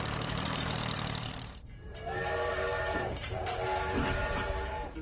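A miniature tractor's motor runs with a steady, noisy whir for about two seconds. Then a toy train's whistle gives two long toots, each about a second, several tones sounding together like a chord.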